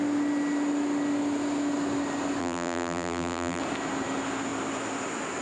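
Nova Bus LFS articulated city bus running hard as it struggles to get moving in snow: a loud, steady, vacuum-like whine, a held tone over a dense hiss.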